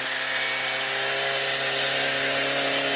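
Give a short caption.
Farm tractor engine running steadily under load as the tractor drives, a constant mechanical drone with hiss over it.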